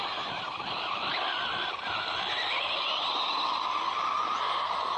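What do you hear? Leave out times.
ZD Racing Pirates 2 MT8 RC monster truck driven hard over dirt: its motor and drivetrain whine, rising and falling in pitch with the throttle, over a rough scraping of tyres.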